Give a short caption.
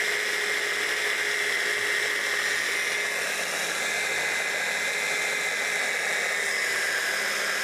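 Stick blender with its chopper attachment running loud and steady, its motor whining without a break as the blades chop walnuts, parsley and garlic into pesto.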